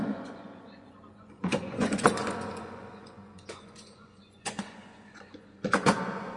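Plastic clicks and clatter from handling wall switch and socket units on a wiring board, with a few sharp knocks, loudest about one and a half seconds in and again around five and a half seconds in.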